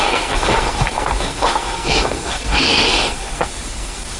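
A dog sniffing and snorting in a few short, soft puffs, the clearest about three seconds in, with a couple of small clicks.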